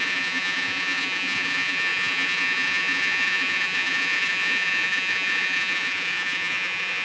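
Steady fan-like hiss with a constant high-pitched whine running through it, unchanging throughout.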